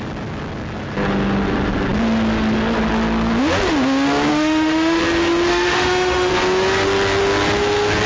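Sportbike engine running at speed: the engine note gets louder about a second in, jumps briefly up and down in pitch near the middle, then climbs slowly as the bike accelerates.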